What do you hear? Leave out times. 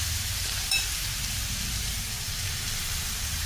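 Grated carrots frying in hot ghee in a non-stick kadhai.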